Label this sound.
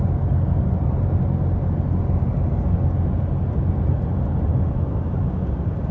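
car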